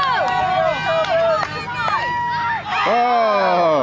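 Overlapping high-pitched shouts and calls from young children and sideline spectators during a youth soccer game, with no clear words. A longer falling shout comes near the end.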